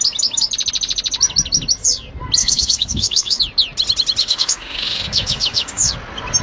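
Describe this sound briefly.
Caged European goldfinch singing: long runs of rapid, high-pitched twittering and trilled notes, broken by short pauses.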